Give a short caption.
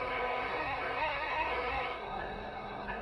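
SoundTraxx Econami sound decoder in an HO-scale Athearn SD40-2 model locomotive playing its diesel air horn through the model's small speaker.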